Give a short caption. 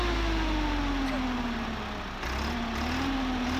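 Swaraj 963 FE tractor's diesel engine being revved.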